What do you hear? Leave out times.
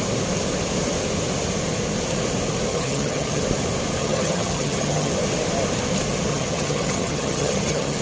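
Steady rush of fast, turbulent water pouring from the open sluice gates of a river weir.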